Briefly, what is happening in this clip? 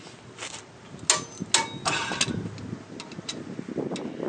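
Torque wrench and socket on a brake caliper bracket bolt.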